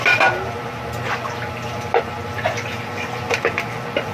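A metal blade ticking and scraping as it scores around a thin aluminium soda can: a quick double click about a quarter second in, a single sharp tick about two seconds in, and two lighter ticks near the end.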